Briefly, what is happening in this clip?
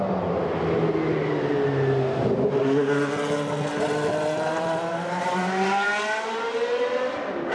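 Formula 1 car engines revving high as the cars pass, the pitch repeatedly climbing and falling with throttle and gear changes. The sound breaks off abruptly a few times where one pass cuts to the next.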